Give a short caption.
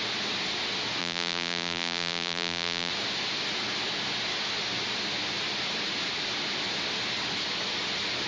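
Y81-160Z hydraulic scrap-metal baler running: a loud, steady, even hiss that does not change.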